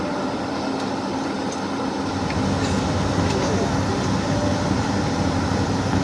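Steady cabin hum inside a Boeing 757-200 as it is pushed back from the gate: ventilation air and a steady low tone, with a low rumble growing louder about two and a half seconds in.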